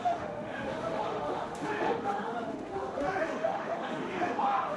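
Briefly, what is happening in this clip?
Several people talking over one another at once, a steady overlapping chatter of voices.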